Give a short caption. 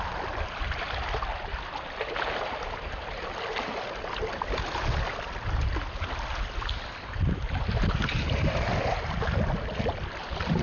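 Small waves lapping and splashing against a rocky shoreline, with wind gusting on the microphone as an uneven low rumble.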